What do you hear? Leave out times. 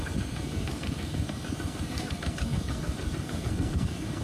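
Two-wheel mini tractor's single-cylinder diesel engine chugging as it drives through deep mud.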